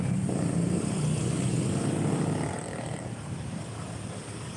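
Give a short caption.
Street traffic: cars, trucks and motorcycles passing close by, engines running with road noise.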